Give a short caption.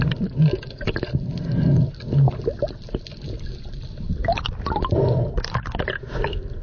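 Underwater sound through a submerged camera: water gurgling and sloshing, with many scattered sharp clicks and short knocks.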